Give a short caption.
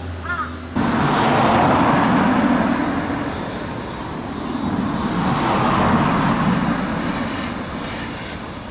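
Electric commuter train on the Seibu Ikebukuro Line running over a level crossing.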